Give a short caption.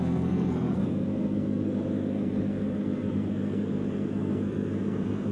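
Vehicle engine running steadily at an even pitch.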